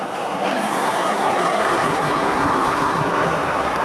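Bristol VR double-decker bus driving slowly past, its engine growing louder as it draws level and easing a little about four seconds in as it moves away.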